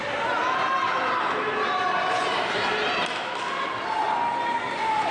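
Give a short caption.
Spectators and players shouting and calling during an ice hockey game, many voices overlapping, with scattered knocks and slams of sticks, puck and bodies against the boards.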